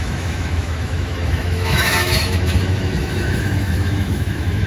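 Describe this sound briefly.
Amtrak Superliner passenger cars rolling along the track, a steady low rumble of wheels on rails.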